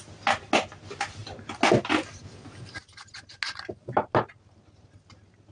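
An LED torch being twisted apart by hand, its head unscrewed from the knurled battery tube: faint scraping and rubbing with light knocks, and two sharper clicks about four seconds in.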